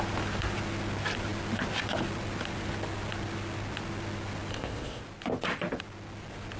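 Scattered light taps and clicks as a calico cat paws at plastic DVD cases on a shelf. The loudest moment is a short cluster of sharper clicks about five seconds in.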